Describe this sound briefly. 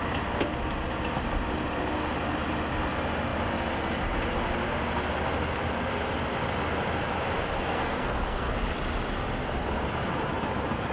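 Heavy diesel construction machinery running steadily, with a few faint knocks.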